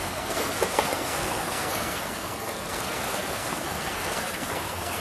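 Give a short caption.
Small sea waves washing against a rock breakwater: a steady, even hiss of water.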